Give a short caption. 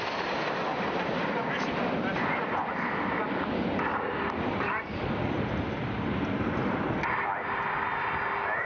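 Jet engines of a formation of nine BAE Hawk T1 trainers running as they fly past overhead. The noise swells and eases, with several abrupt jumps in level.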